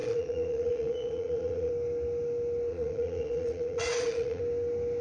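A steady single high tone hums without a break. About three and a half seconds in there is one short scrape as metal tweezers press an antibiotic disc onto an agar plate.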